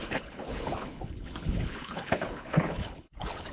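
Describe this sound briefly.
Noise aboard a small fishing boat at sea: wind and water.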